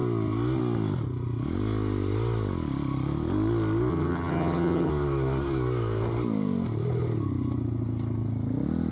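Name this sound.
motorcycle engine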